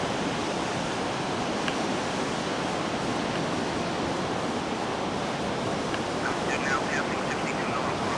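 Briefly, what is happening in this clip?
Steady wash of surf breaking on the beach, an even rushing noise with no change in level.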